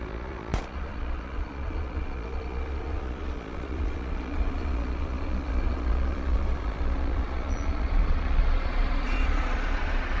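Diesel engines of M1117 Armored Security Vehicles running, with one vehicle rolling past close by: a steady low rumble that grows louder in the second half. A single sharp click about a second in.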